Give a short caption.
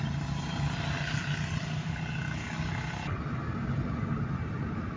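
Road and engine noise heard from inside a moving car on a highway.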